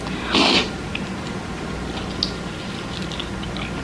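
One short, sharp sniff through the nose about half a second in, followed by faint, scattered mouth and chewing clicks as a chicken wing is eaten.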